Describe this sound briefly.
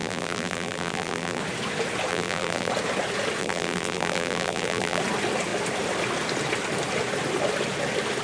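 Muddy water running steadily from a hose and down a carpet-lined sluice box.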